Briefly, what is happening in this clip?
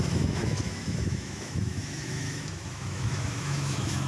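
A motor vehicle engine running, a low steady hum with a fast pulsing beat.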